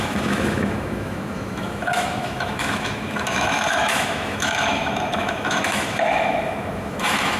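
Prepared acoustic guitar, its strings laced with metal chains, played by hand: a string of about six separate metallic twangs and rattles, each with a short ringing note, over a light jangle of chain.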